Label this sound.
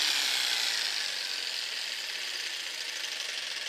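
jigsaw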